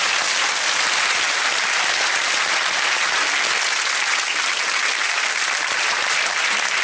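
Studio audience applauding, a dense steady clapping.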